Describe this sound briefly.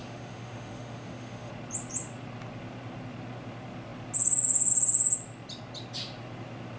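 Caged silil singing: a few short thin chirps.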